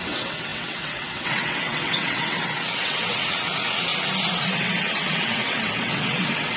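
Meat sizzling on the pan of a tabletop portable gas stove grill, a steady even hiss.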